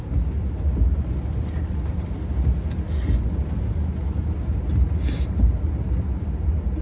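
Steady low rumble of a vehicle engine idling, heard from inside the cab, with two short rustling noises about three and five seconds in.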